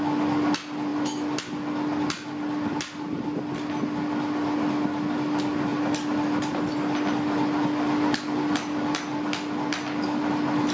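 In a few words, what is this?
power hammer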